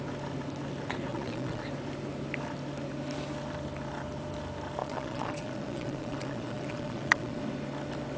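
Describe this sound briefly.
Cat purring steadily, a low motor-like rumble, with a few sharp clicks over it.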